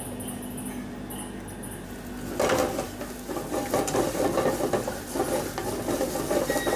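Diced carrot frying quietly in oil in a nonstick frying pan, then, about two and a half seconds in, a spatula starts stirring it, knocking and scraping irregularly against the pan, with a loud scrape near the end.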